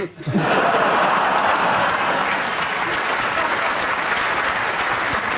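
Studio audience bursting into steady applause just under half a second in, after a brief spoken word.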